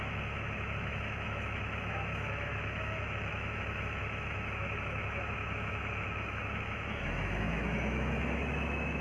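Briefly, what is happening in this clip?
City bus engine running, heard from inside the bus as a steady low rumble with road noise.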